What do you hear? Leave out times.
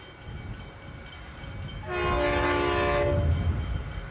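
V/Line N class EMD-powered diesel locomotive sounding two blasts on its multi-tone horn.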